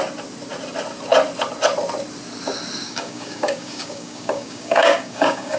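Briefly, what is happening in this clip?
Screwdriver tightening bolts that fasten plywood seat shells to metal uprights: irregular metal clicks and short rubbing squeaks as the tip turns in the bolt heads, with a couple of louder knocks.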